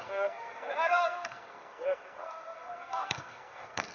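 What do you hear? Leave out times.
Football players shouting to each other across the pitch, with about four sharp thuds of the ball being kicked.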